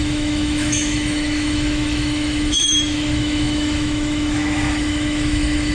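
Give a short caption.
Steady hum of running insertion-press machinery, holding one pitch over a low rumble. Light, sharp metallic clicks with a short ring come at irregular intervals, about eight in all, as pneumatic fittings and hoses are handled.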